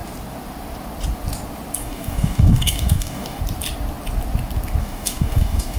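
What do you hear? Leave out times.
British shorthair kitten licking and chewing a creamy treat squeezed from a tube: irregular small wet smacks and clicks, with some dull bumps in between.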